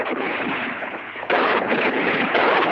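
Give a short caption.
Heavy battle gunfire from a war-film soundtrack.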